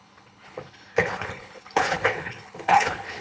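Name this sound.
stirring pot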